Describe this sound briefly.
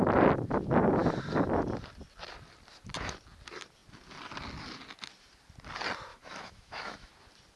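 Skiing in deep snow.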